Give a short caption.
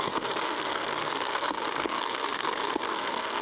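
Fireworks display: a dense, steady crackle of many small pops from crackling-star shells, with no single big bang standing out.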